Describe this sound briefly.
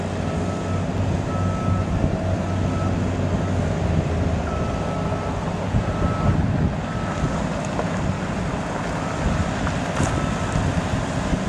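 Steady low machinery hum with wind on the microphone, and a high beeper sounding short repeated beeps in runs with pauses.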